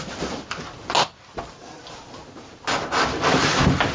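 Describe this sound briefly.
Cardboard box and packing being handled.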